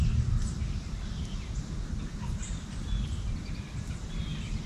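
Outdoor background: a steady low rumble, like wind on the microphone, with a few faint bird chirps.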